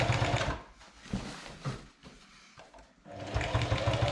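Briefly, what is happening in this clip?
Singer Heavy Duty 4411 sewing machine stitching heavy sail-cover cloth.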